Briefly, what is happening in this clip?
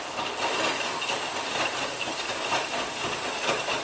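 AEG Lavamat 86760 front-loading washing machine tumbling coloured laundry in its wash water.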